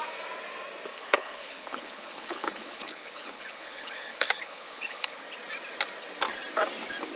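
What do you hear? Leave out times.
Light clicks and knocks from a bare LCD panel's metal frame being handled on a table.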